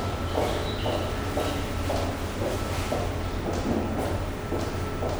古込 Narita, Chiba Prefecture, Japonia - food court
ambience of the food court at the Narita airport early in the morning. Restaurants and observation desk were still closed. You can hear rumbling coming from a few kitchens as cooks already arrived and do some preparations. (roland r-07)